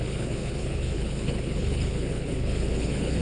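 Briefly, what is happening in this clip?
Toyota Hilux 4WD engine running steadily under load as the vehicle crawls up a rocky track, heard from the bonnet as a deep, constant rumble.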